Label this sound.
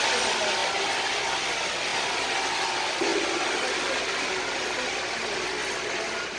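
factory machinery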